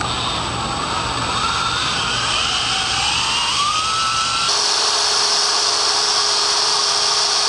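Makita 18V cordless drill running, its bit boring through a thin metal strike plate to cut out a small square. The motor's whine rises in pitch for a few seconds, then about halfway through changes suddenly to a steadier, higher-pitched grind.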